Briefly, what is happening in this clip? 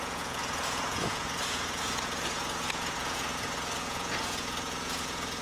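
An engine idling steadily at a constant pitch.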